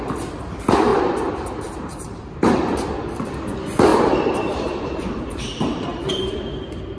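Tennis ball struck by rackets and bouncing on an indoor hard court during a rally: three sharp hits, each ringing on in the large hall, then fainter knocks and a thin high squeak near the end.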